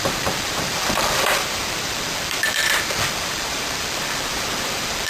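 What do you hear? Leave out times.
Irregular clusters of sharp taps and clatters against a clear plastic tub as a corn snake strikes at and coils around a live mouse.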